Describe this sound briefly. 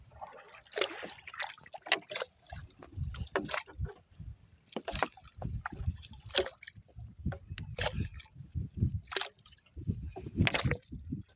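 A fishing net being paid out over the side of a small outrigger boat: irregular splashes and slaps of net and water.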